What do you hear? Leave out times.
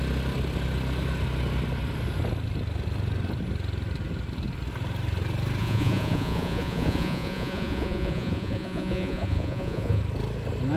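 Small motorcycle engine running while riding, its note rising and falling.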